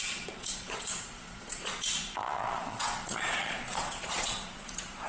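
Close-up mukbang eating sounds: a person chewing chicken feet adobo and rice with wet smacks and many sharp clicks, louder bursts about two and a half and three and a half seconds in.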